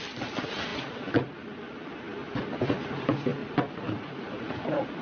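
Plastic bubble wrap rustling and crinkling as it is handled and pulled out of a cardboard box, loudest about the first half-second, with scattered small clicks and knocks from the box throughout.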